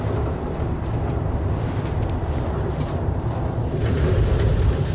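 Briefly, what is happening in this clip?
Bus running at speed: steady engine and road noise.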